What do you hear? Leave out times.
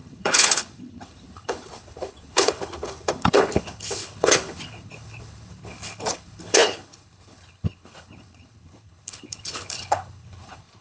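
Cordless 20-volt drill running in short bursts as it spins out the screws holding the mower engine's blower housing and flywheel screen.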